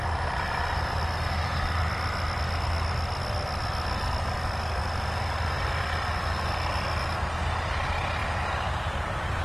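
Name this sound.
mechanical drone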